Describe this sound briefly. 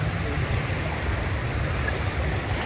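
Water rushing and washing past a boat's hull in a strong tidal current, swelling now and then, over a steady low rumble.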